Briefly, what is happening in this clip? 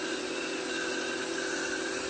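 1900 W WHOLESUN 3000 PSI electric pressure washer running under load: a steady motor-and-pump hum with the hiss of the foam cannon spraying soapy water onto concrete.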